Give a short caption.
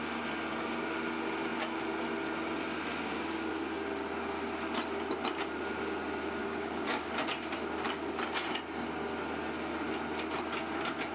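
Cat 308C mini excavator's diesel engine running steadily under hydraulic load as it digs wet mud, its pitch shifting slightly as the arm and bucket move.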